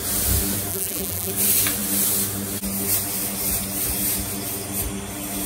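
Straw bedding rustling as a mare and her newborn foal shift about the stall, over a steady low hum.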